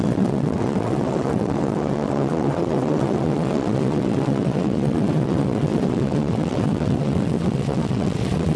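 Strong wind blowing across the microphone: a loud, steady rumbling noise with small gusty flutters and no clear pitch.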